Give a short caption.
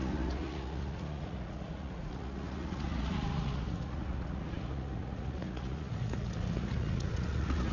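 Steady rain falling on a wet street, over a low rumble of traffic.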